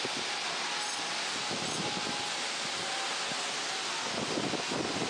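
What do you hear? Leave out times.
Steady rushing noise of aircraft de-icing on an airport ramp: de-icing trucks spraying fluid, with a faint high whine near a jet airliner.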